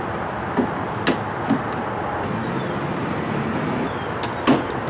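Hand screwdriver working the headlight mounting screws on a Volvo 940, with a few sharp metal clicks over a steady background hiss; the loudest click comes near the end.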